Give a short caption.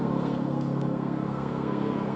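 London Midland Class 350 Desiro electric multiple units approaching, their electric traction drives giving a steady whine of several held tones.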